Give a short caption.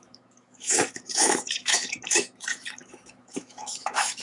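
Close, wet slurping of sauce-coated instant noodles eaten with chopsticks. It comes in three loud spells of rapid sucking and smacking, with quieter wet mouth sounds between.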